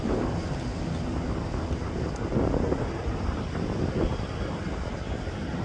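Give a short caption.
Boeing 737-800 with twin CFM56-7B turbofans at takeoff thrust: a steady low rumble as the jet climbs away.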